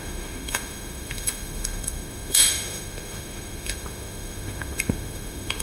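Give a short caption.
Soft close-up chewing and mouth clicks while eating sev-topped poha.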